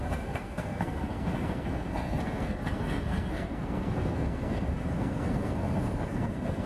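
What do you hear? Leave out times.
Diesel freight train passing.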